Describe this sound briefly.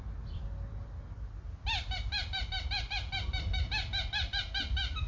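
Squeaky dog toy squeezed rapidly.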